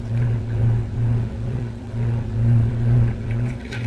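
A low, steady mechanical hum that swells and fades unevenly, with a few faint clicks near the end.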